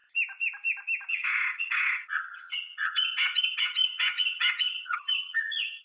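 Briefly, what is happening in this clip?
Chopi blackbird (pássaro-preto) singing.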